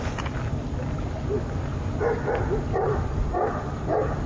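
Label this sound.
dog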